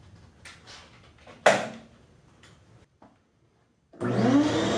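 A few knocks and one sharp clack, then a shop vac motor starts, rising in pitch as it spins up and settling into a steady run.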